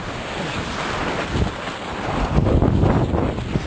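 Wind buffeting the microphone together with the rushing hiss and scrape of clothing sliding fast over packed snow, as a person slides down a ski slope on their back. The rush grows a little rougher and fuller in the second half.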